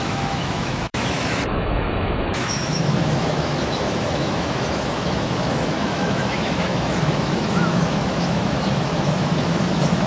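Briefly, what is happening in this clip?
Outdoor background ambience: a steady low rumble and hiss.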